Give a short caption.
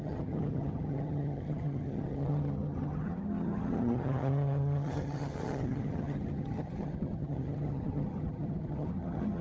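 Car engine accelerating inside a concrete underground parking garage.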